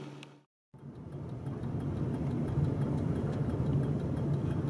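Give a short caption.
Car engine idling with a steady hum.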